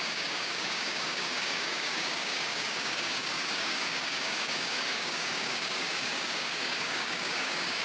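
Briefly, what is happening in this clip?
Heavy rain falling in a steady, even hiss.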